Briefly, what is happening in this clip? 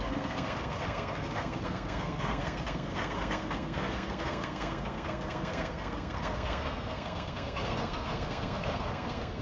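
Steady street traffic noise, with indistinct voices mixed into it.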